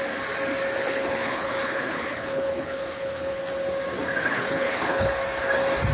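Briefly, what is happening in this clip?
Vacuum cleaner motor running steadily, a constant whine over a rushing air noise.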